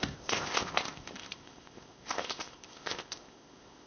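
Thin plastic carrier bag crinkling as items are pulled out of it and handled, in two bouts of irregular rustling.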